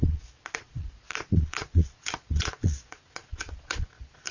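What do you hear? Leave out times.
Paper label sticker sheets handled by hand: crisp rustling and crackling as the sheets are spread out and a pad of them is flipped through, with a few soft thuds as they are laid down.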